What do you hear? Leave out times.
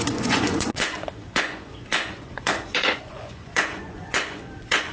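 Lumps of charcoal tipped from a basket onto a forge fire, a dense rattling clatter.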